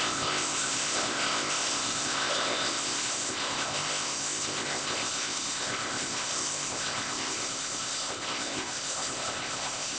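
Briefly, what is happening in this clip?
Drill press spinning a 120-grit sanding mop while the edge of a wooden coaster is held against it: a steady motor hum under a loud abrasive sanding hiss that swells and eases in regular pulses.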